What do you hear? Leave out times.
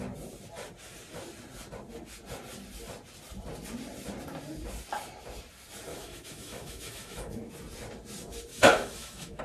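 A makeup-remover wipe rubbing over a face, soft and quiet, with a few short knocks.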